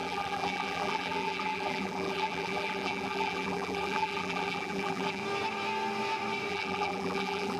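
CNC router spindle running at speed with a steady whine of several held tones, its cone-shaped engraving bit cutting into MDF with a continuous noisy rasp.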